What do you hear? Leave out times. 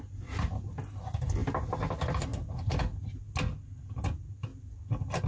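Irregular clicking, tapping and knocking of small metal and plastic parts as a dishwasher's chopper blade and mesh filter screen are worked by hand onto the pump shaft in the plastic sump.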